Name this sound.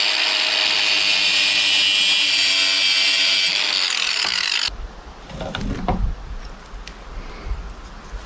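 angle grinder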